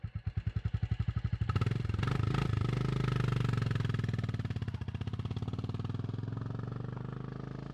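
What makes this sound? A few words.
motorcycle engine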